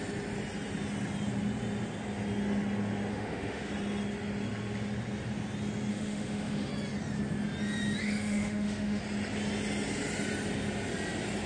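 Small FPV racing quadcopter in flight: a steady low hum runs throughout, with faint higher motor tones rising and falling, most clearly about seven and a half seconds in.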